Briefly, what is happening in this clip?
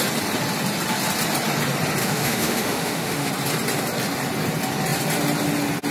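Märklin model train running on its track: the locomotive's electric motor hums steadily and the wheels rattle over the rails, with a few sharp clicks.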